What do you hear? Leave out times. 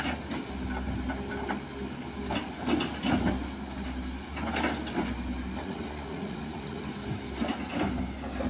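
Kobelco hydraulic excavator digging soil: its diesel engine runs steadily, its pitch shifting up and down as the hydraulics take load, with several sharp metal clanks and knocks from the bucket and boom linkage.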